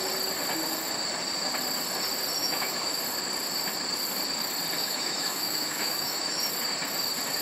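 Insect chorus trilling steadily at high pitch, with a faster pulsing buzz above it.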